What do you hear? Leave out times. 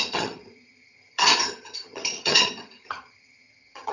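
Dishwasher being loaded by hand: plates, cups and cutlery clinking and knocking against each other and the wire racks in irregular bursts.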